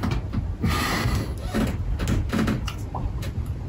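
Tarot cards being handled and laid down: a run of soft clicks and brief rustles at irregular intervals, with a louder rustle about a second in.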